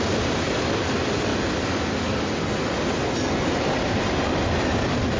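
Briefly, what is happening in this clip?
A freight train of tank cars, covered hoppers and gondolas rolling past: a steady rumble of steel wheels on rail.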